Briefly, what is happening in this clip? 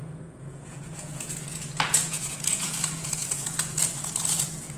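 Hands working dough on a floured wooden pastry board: soft, irregular rustling and patter of flour being sprinkled and handled.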